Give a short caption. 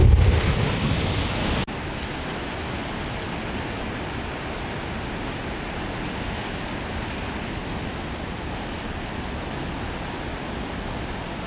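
Steady rush of churning water in a water ride's channel.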